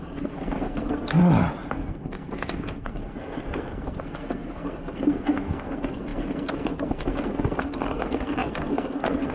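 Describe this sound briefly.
eBike kit motor running at full power and straining on a steep climb, a steady whine under many small rattles and clicks from the bike on rough trail. By the rider's own account the motor lacks the strength for the oversized 29er wheel.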